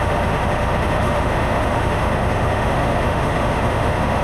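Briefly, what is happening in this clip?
Truck engine idling steadily close by, an unbroken low rumble.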